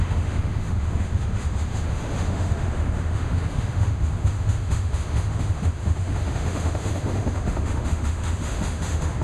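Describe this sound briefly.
Double-stack intermodal container well cars rolling past: a steady low rumble of steel wheels on rail with a rapid clicking of wheels over the rail joints.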